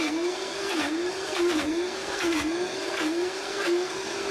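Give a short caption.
Vitamix blender motor running on high, grinding roasted peanuts into peanut butter while the tamper pushes them into the blades.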